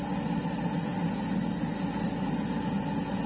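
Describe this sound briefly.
Diesel engine of a JCB 3DX backhoe loader running steadily at a constant speed.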